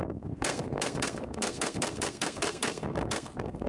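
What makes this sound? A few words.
gunfire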